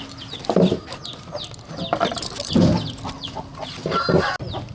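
Chickens clucking, with a few louder clucks about a second in, near three seconds and again past four seconds, and faint high chirps between them.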